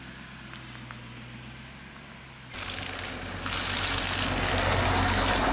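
A vehicle engine running with a low, steady hum, then, about two and a half seconds in, a GMC pickup truck's engine and tyres on sand, rising quickly to loud as the truck drives up to and over the microphone.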